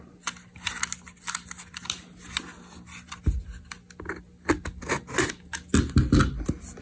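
Scattered clicks and scratches of a cardboard earbud box being handled and its seal sticker picked open, with a few dull knocks of the box against the table, the loudest about two-thirds of the way through.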